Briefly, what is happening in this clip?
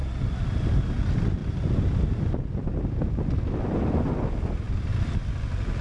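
BMW R 1200 RT's flat-twin engine running at low speed, with wind buffeting on a helmet-mounted microphone.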